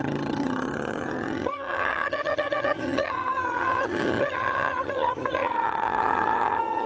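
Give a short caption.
Motorcycle engine heard from the rider's seat while riding, its pitch rising and dropping in steps as it accelerates and shifts.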